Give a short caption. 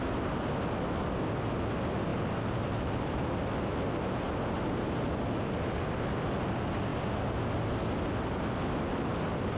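A PS-28 Cruiser light aircraft's Rotax 912 four-cylinder engine and propeller droning steadily in cruise, heard inside the cockpit with a rushing hiss of airflow.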